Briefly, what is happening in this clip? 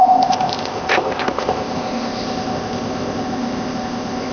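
Sixth-generation Chevrolet Camaro heard from the cabin. Clicks and knocks come first.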